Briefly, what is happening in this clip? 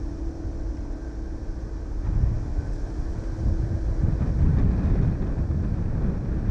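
Jet engines of a Boeing twin-engine airliner on final approach with gear down: a steady rumbling drone that grows fuller as the plane nears touchdown. Wind buffets the microphone, and a steady low hum sits underneath.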